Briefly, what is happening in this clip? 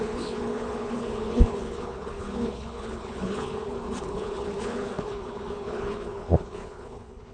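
Honey bees buzzing at a wooden hive's entrance.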